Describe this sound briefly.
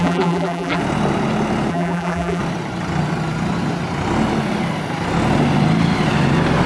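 JCB 3DX backhoe loader's diesel engine running, its pitch rising and falling as the machine is driven and worked.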